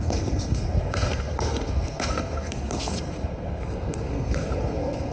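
Pickleball paddles hitting a hard plastic ball in a rally: a run of sharp pops about half a second to a second apart, with a longer gap before one more a little after four seconds in.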